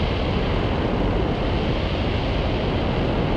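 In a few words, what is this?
wind noise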